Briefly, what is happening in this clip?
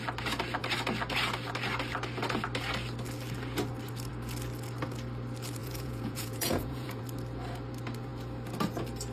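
Countertop ice maker running with a steady low hum.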